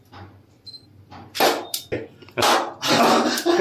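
A man bursts into loud laughter near the end. Before it come two sharp, loud bursts about a second apart.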